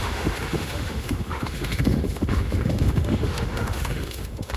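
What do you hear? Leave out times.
Wind buffeting the microphone with a steady low rumble, while seawater splashes and trickles from cupped hands into a plastic bottle.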